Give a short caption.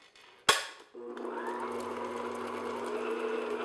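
Stand mixer with a paddle attachment beating butter and cream cheese.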